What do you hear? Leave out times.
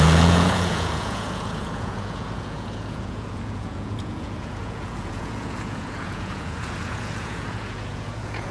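VW Golf's engine revving, rising in pitch as the car comes past close, its tyres hissing on the wet tarmac.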